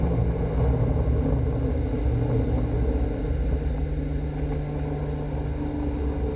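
Tow boat's engine running steadily at towing speed, with water rushing past the hull.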